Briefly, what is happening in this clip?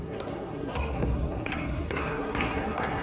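Badminton doubles rally: rackets striking the shuttlecock in a string of sharp clicks.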